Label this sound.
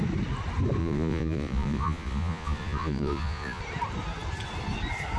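wind noise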